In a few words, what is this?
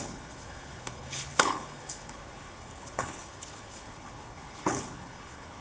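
tennis racket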